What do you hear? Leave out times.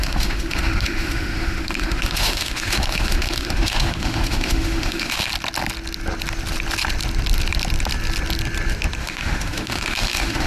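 Inflatable banana boat towed at speed over choppy water: rushing spray and wind buffeting the chest-mounted camera, with frequent sharp knocks and slaps as the tube hits the waves, over a steady hum.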